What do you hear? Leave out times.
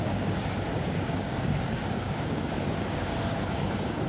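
Pakistan Railways diesel locomotive engine running steadily alongside the platform.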